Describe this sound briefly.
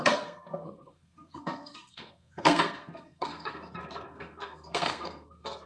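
Handling noise from wiring a GFCI outlet: a string of irregular clicks and knocks as the outlet's plastic body and a screwdriver are worked, with the neutral wire pushed into its terminal and the terminal screw tightened.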